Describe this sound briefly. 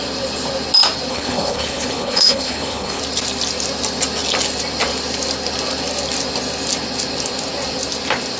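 A metal fork mixing crushed potatoes in a glass baking dish: irregular clinks and scrapes of the fork against the glass, the loudest clinks with a brief ring.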